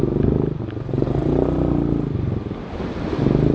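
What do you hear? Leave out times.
A vehicle engine running under load, its pitch wavering up and down as the throttle changes.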